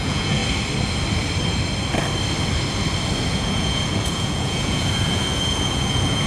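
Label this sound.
train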